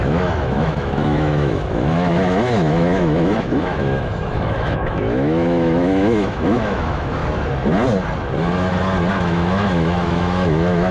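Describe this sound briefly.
Off-road racing motorcycle's engine, heard close from on board, revving up and down over and over as the throttle is worked.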